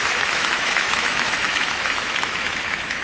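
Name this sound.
crowd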